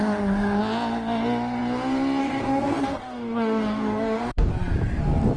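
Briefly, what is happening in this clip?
Hill-climb race car engine at full throttle, its pitch climbing steadily and dropping sharply at a gear change.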